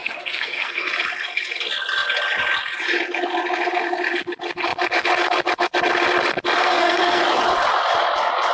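Horizontal boring mill taking a facing cut on the end of a welded steel column with a single-point fly cutter, a steady scraping cutting noise. About halfway through the sound breaks up into short gaps, and near the end it turns into an even pulse of about four a second.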